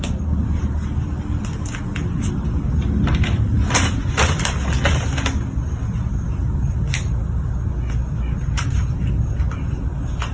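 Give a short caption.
A small cardboard crochet-hook box being handled and opened among tissue paper.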